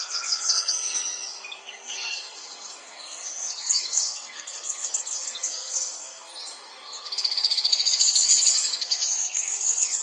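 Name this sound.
bird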